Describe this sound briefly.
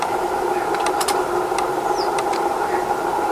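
A steady hum with several held tones.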